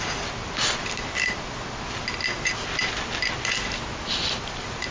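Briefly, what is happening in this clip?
Pit bull puppy gnawing a hard chew bone: faint, irregular clicks and scrapes of teeth on the bone, about a dozen scattered through.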